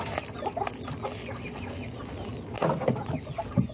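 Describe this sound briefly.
Chickens clucking steadily in the background.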